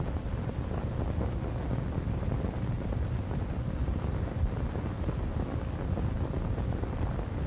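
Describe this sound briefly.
Steady hiss and low rumble of an old film soundtrack's noise floor, with no distinct events.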